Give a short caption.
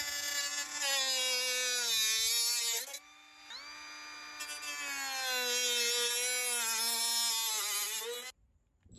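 Milwaukee M12 cordless cut-off tool cutting through a plastic underbody panel, its motor whining and dipping in pitch as the wheel bites. It runs in two long cuts with a short stop between them.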